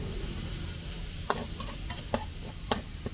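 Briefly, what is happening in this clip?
Food sizzling in a wok as it is stir-fried, with a metal spatula scraping and clinking against the wok in many sharp, irregular strikes.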